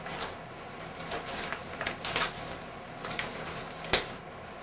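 Album pages being handled and turned, several short rustles of paper, with one sharp click about four seconds in.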